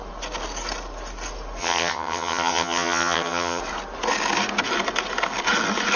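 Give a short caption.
A metal ladle scraping and scooping thick frost buildup in a freezer compartment.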